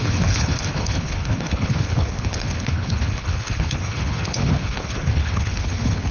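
Wind rumbling in the valley, with scattered sharp crackles and clicks, about one every second.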